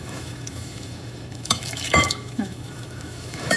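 A metal spoon stirring thick flour batter in a glass bowl. A little past halfway the spoon strikes the glass once in a sharp, ringing clink, which is the loudest sound. A short clatter of spoon against bowl follows near the end.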